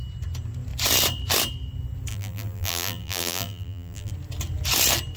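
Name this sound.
impact driver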